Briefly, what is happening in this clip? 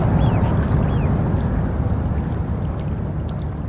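Moving water, a rushing, gurgling ambience with a few faint short high chirps, fading out steadily.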